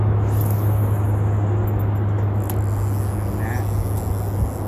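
Steady rush of river water, with a single light click about halfway through as a spinning-rod cast goes out.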